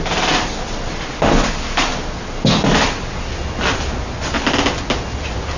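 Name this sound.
knocks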